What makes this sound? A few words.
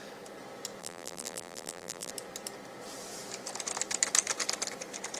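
computer keyboard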